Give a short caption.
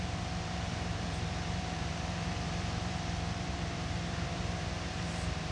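Steady, loud machine noise: a constant low hum under an even hiss, unchanging throughout.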